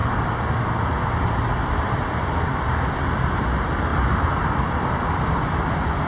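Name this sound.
road traffic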